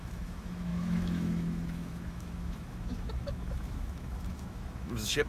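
Car interior road and engine noise, a steady low rumble. A flat low hum rises over it about half a second in and lasts about two seconds.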